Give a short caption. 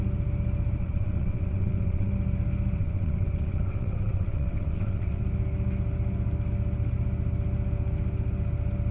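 Steady low mechanical hum of room ventilation, with a few faint held tones over it.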